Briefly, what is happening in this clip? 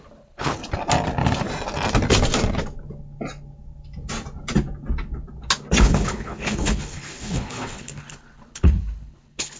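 Large cardboard statue box being opened and handled.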